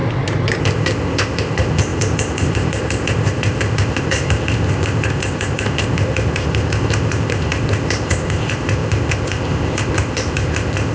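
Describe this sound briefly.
A metal fork beating an egg into mashed banana.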